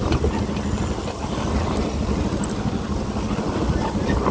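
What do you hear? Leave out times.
Motorcycle engine running steadily at low speed over a rough dirt track, with a few knocks and rattles from the bike over the bumps.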